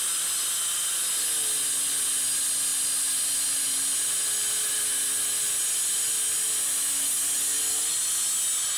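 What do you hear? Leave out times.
Handheld electric stone cutter with a diamond blade wet-cutting through a pale stone slab.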